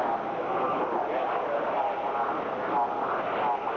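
Gym crowd at a wrestling match: many voices talking and calling out over one another, a steady, loud hubbub.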